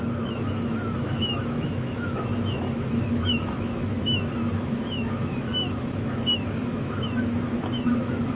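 Peregrine falcon calling faintly: a steady run of short chirps that fall in pitch, about two a second.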